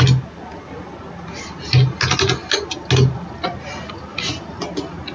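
Computer keyboard typing: scattered keystrokes as dimension values are entered, bunched between about one and a half and three and a half seconds in, with a few fainter key presses near the end.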